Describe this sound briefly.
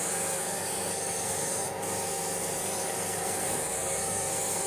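Gravity-feed spray gun hissing as it sprays black enamel paint.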